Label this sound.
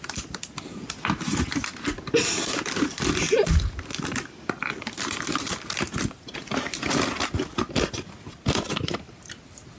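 wrapper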